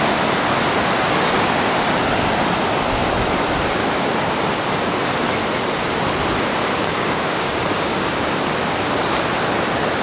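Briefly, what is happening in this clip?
Steady rushing of fast-flowing water, like a mountain stream or cascade, an even noise that holds without change.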